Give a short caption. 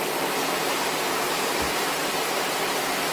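Steady sizzling hiss of a frying pan of onions and peppers cooking down in stock on the hob.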